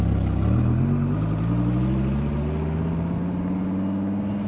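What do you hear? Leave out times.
Dodge Viper V10 starting up, giving one short blip of the throttle.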